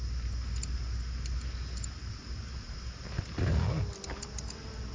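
Wind rumbling on the microphone, with scattered light metallic clicks from tent stakes and the rainfly's corner fittings being handled, clustered a little past halfway. A dull thump just before that is the loudest sound.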